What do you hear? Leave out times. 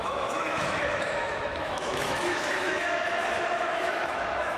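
Indoor futsal game in a reverberant sports hall: children's voices shouting and calling throughout, with the ball being kicked and bouncing on the hard court floor.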